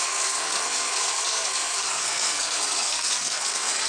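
Shower head running, its spray hissing and splashing onto the tiled shower walls and floor; the water sound stops near the end.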